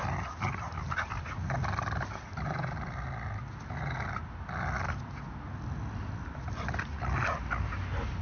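Dogs play-growling while they wrestle and tug on a toy, in a string of short rough growls.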